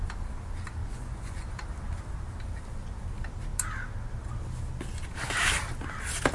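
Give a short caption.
Crows cawing several times.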